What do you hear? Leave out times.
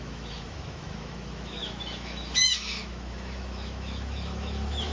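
Indian ringneck parakeets squawking, sharp loud calls coming in bunches, over the steady hiss of rain falling on the aviary.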